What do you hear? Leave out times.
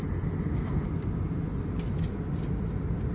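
Steady cabin noise of an Airbus A321neo airliner: an even, low rush of engine and airflow, with a faint high hum on top and a few light clicks.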